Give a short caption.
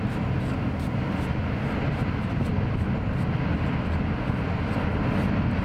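Gas and steam venting from Mount Bromo's crater in a thick white plume, a steady deep rushing noise that holds without a break.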